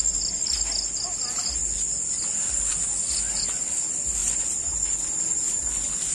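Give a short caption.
Insects chirring steadily at a high pitch.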